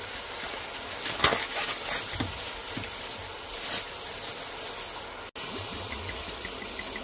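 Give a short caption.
Ground sausage and beef sizzling as they brown in a stainless steel pot, stirred and scraped with a wooden spoon.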